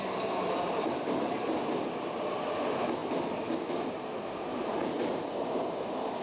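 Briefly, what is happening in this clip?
E4 series double-decker Shinkansen departing, its cars rolling past with a steady rumble of wheels and running gear and scattered clicks from the rails.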